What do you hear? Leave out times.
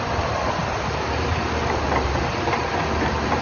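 Shantui crawler bulldozer's diesel engine running steadily under load, with a low hum and the rattle of its steel tracks as it pushes wet sand.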